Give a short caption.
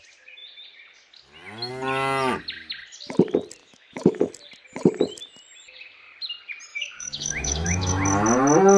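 Cattle mooing.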